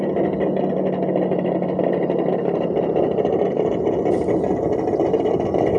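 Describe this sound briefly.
Electric motor and gearbox of a scale RC crawler whirring steadily, growing louder as the model drives through the puddle toward the camera.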